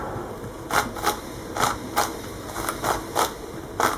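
YongJun MGC 7x7 magnetic speed cube being turned by hand: quiet plastic clicks of its layers snapping round, often in quick pairs, a couple of moves a second.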